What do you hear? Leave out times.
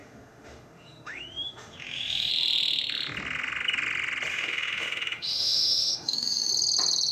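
Male domestic canary singing: long rolling trills and tours, one after another.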